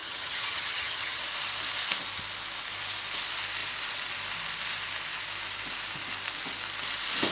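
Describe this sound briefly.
Kimchi fried rice sizzling in a nonstick frying pan, the sizzle growing louder.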